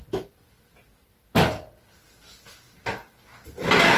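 Knocks and clicks of a wire oven rack as raw fish pieces are set on it, the loudest about one and a half seconds in, then a scraping rustle near the end.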